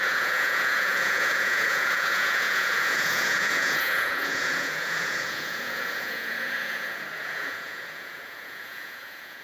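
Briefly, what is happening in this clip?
Jet ski engine running under way, heard from a camera mounted on the craft, with the rush of water and air.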